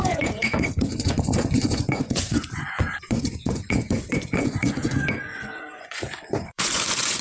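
Stone pestle grinding and knocking in a stone mortar (cobek), crushing chilies, shallots and garlic into a paste, with rapid irregular knocks and scrapes that thin out about five and a half seconds in. A short burst of noise follows, and the sound cuts off near the end.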